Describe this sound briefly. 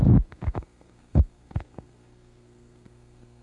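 Old film soundtrack noise behind a countdown leader.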